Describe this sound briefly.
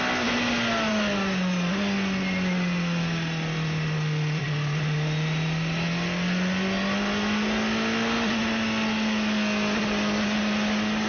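The Porsche 919 Hybrid's turbocharged 2.0-litre V4 racing engine, heard from onboard the car and running hard.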